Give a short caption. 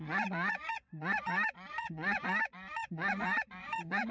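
Goose honks and clucks, many short calls in quick strings broken by brief pauses, several overlapping, loud and close.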